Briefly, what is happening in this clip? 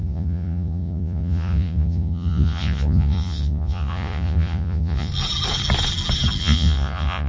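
Fishing reel working against a hooked fish: scattered clicks and rubbing from the reel and rod.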